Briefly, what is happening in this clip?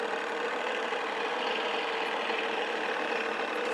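Radio-controlled model boats running on the water.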